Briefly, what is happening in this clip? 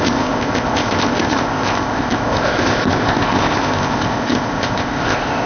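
Crunching and scuffling in deep snow as a small shaggy dog plows through it.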